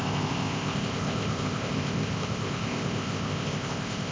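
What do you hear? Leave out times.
Six-cylinder Kirloskar diesel generator set running steadily with no electrical load.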